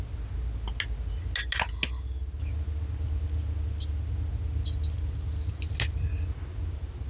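Sharp clicks and light clinks of a handheld garlic press being handled while loaded with sea-buckthorn berries. The loudest is a quick double click about one and a half seconds in, with another click about six seconds in and faint ticks between.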